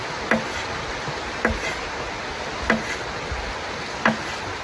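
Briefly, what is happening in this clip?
Folding knife slicing a sausage into rounds on a hard tabletop.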